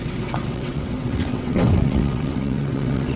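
Suzuki Carry Futura 1.5 fuel-injected four-cylinder engine idling steadily, with one sharp knock about one and a half seconds in.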